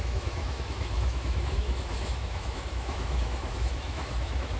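Moving passenger train heard from inside the coach: a steady low rumble of the carriage running on the rails.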